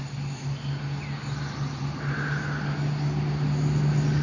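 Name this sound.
motor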